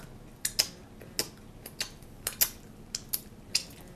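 Mouth sounds of a boy chewing a mouthful of chocolate cupcake and licking his fingers: a string of soft, irregular wet clicks and lip smacks, about three a second.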